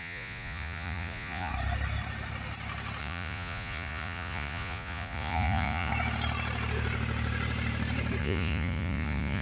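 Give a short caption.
Homemade mini tractor's engine running steadily as it pulls a plough through stubble.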